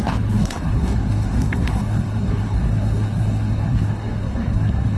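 Steady low outdoor rumble, with a few faint clicks in the first two seconds.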